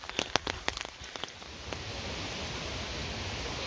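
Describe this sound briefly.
Scattered raindrops tapping sharply on an umbrella.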